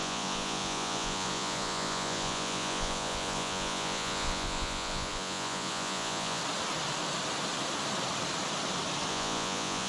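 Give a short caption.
Small waterfall cascading over shale ledges, a steady rush of water that grows gradually louder, with a few soft knocks and scuffs of footsteps on concrete and rock.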